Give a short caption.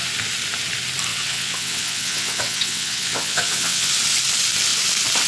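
Sausage slices, meatballs, onion and enoki mushrooms sizzling steadily on a hot tabletop grill plate, with a few light clicks.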